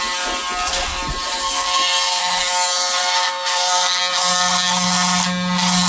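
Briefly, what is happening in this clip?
Wahl electric hair clipper running with a steady buzz as it cuts hair. A lower hum comes and goes several times.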